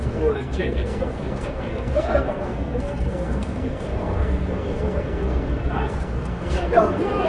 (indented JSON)
{
  "title": "Centre, Cork, Co. Cork, Ireland - The Sunken Hum Broadcast 26 - Cork Night Outside the Old Oak",
  "date": "2013-01-25 23:24:00",
  "description": "Standing outside of The Old Oak, a pub on Oliver Plunkett Street in Cork City. Catching tidbits of drunken chatter with a Zoom H4.",
  "latitude": "51.90",
  "longitude": "-8.47",
  "altitude": "9",
  "timezone": "Europe/Dublin"
}